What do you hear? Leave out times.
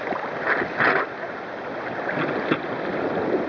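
Water rushing and splashing along the wooden hull of a sailing kayak moving fast through choppy water, with strong gusty wind buffeting the microphone.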